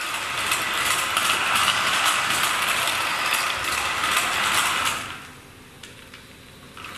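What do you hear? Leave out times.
Meths-fired Mamod SL1 live-steam toy locomotive running on its track, a fast continuous clicking and rattling of its small engine and wheels.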